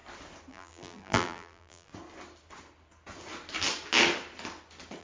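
Scissors cutting the packing tape on a cardboard shipping box: a sharp click about a second in, then longer scraping and rustling of tape and cardboard around four seconds in, with one more short scrape near the end.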